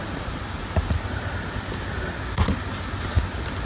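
Dell laptop keyboard keys pressed one at a time: a few scattered clicks, the loudest about two and a half seconds in.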